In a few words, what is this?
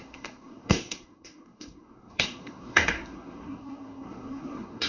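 glass jar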